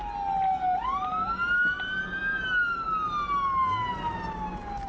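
Police car siren on a slow wail: it rises about a second in, falls slowly for several seconds, and starts rising again near the end. Engine and road noise run underneath.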